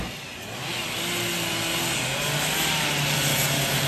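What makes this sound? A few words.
engine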